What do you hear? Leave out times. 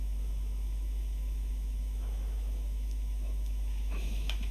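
Steady low electrical hum and hiss of a desk recording setup.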